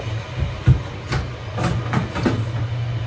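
A steady low hum with five light knocks and clicks in the first two and a half seconds.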